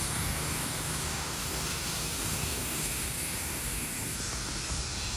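Steady low outdoor rumble with no distinct events: open-air ambience of wind and distant traffic picked up by a phone microphone.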